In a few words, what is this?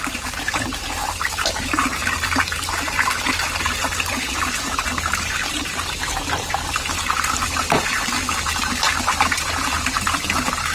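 water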